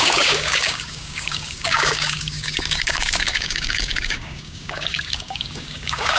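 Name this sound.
water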